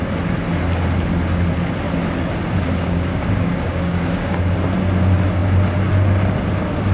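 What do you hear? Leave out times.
Boat engines running with a low, steady hum as the vessels move slowly through the harbour, over a wash of water and wind noise.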